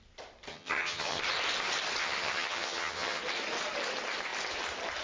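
Audience applauding, starting suddenly about a second in and holding steady.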